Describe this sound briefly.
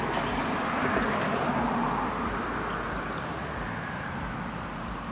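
Road traffic crossing a bridge overhead.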